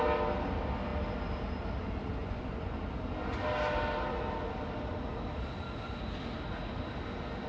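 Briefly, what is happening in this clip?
Freight train with diesel locomotives passing.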